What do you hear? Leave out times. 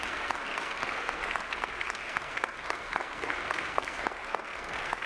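Audience applauding steadily.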